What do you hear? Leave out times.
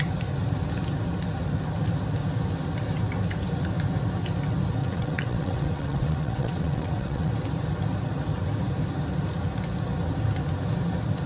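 Pieces of chicken karaage deep-frying in hot oil: a steady bubbling sizzle with scattered small pops and little splatter, over a low steady rumble.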